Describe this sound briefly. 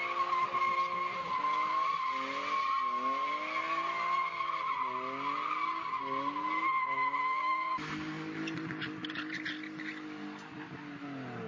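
Cars drifting and doing burnouts: tyres squealing in a steady high wail while the engines rev up and down.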